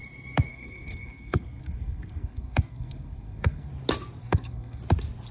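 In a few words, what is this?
knocks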